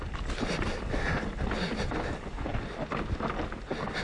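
Mountain bike rolling fast down a rocky dirt singletrack: tyres crunching over stones and roots with a constant clatter of knocks and rattles from the bike, over a steady low rumble.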